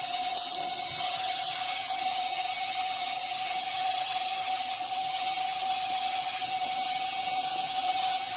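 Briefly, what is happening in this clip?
Small cordless handheld vacuum motor running with a steady high whine.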